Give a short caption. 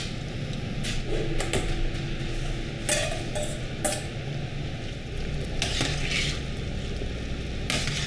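Metal tongs clinking and scraping on a stainless steel tray as pieces of beef offal are slid into a pot of boiling water. A few separate clanks of steel kitchenware follow over a steady rushing background.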